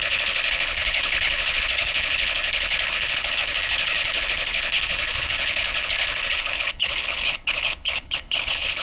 Poznan, Mateckiego Street, bathroom - attached plunger
a drain plunger sucked to the shower tray, removing it very slowly